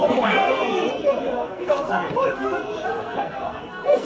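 Several people's voices talking over one another: indistinct chatter with no clear words.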